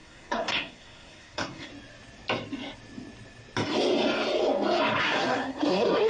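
A metal ladle clinking against an aluminium pot a few times, then, from about three and a half seconds in, a continuous stirring and scraping sound as it is worked through the liquid chicken corn soup.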